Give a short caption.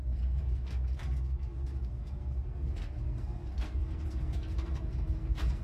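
A motor vehicle running with a heavy low rumble and scattered rattling knocks; its engine note holds steady.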